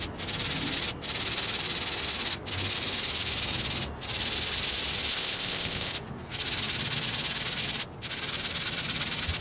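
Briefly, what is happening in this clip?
Cast iron sole of a Stanley Bailey No. 7 hand plane rasping back and forth on dry 220-grit sandpaper over glass, lapping it flat and scouring off rust.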